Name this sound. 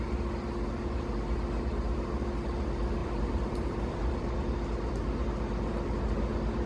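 vehicle engine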